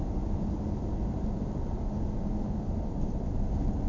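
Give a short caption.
Steady low rumble of a car driving, from engine and road noise.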